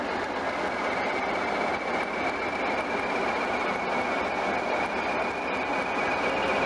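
English Electric diesel locomotive running with a steady engine noise and a thin high whine that rises slightly in pitch. The sound grows louder towards the end.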